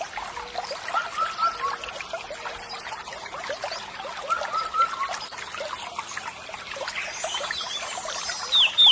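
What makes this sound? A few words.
water and birds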